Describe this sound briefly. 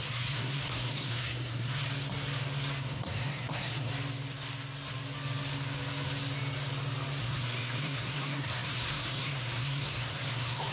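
Marinated shrimp sizzling in a hot wok while a spatula stirs them, scraping and tapping against the pan now and then. A steady low hum runs underneath.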